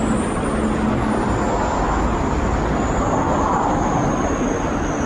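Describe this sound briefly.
Road traffic on a wide multi-lane street: cars passing in a steady wash of engine and tyre noise that swells and fades as vehicles go by.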